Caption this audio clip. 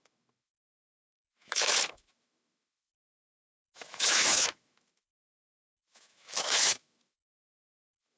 Sound effects > Objects / House appliances
Tearing up the paper 1
The sound of paper tearing. Recorded using Tascam Portacapture X8. Please write in the comments where you plan to use this sound. I think this sample deserves five stars in the rating ;-)